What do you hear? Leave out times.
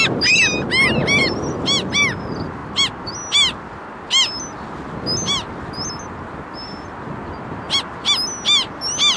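Gulls calling: bouts of short, high-pitched cries.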